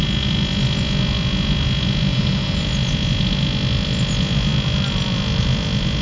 Soundscapes > Other
A recording of an air conditioning unit from outside, Close up.
air, conditioning, hum, machine, mechanical, noise, outdoor